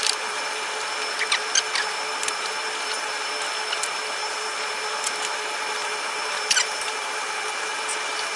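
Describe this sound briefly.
Scattered clicks and light metal taps of hand tools and parts being handled on a riding-mower engine, some coming in quick short clusters, over a faint steady hiss.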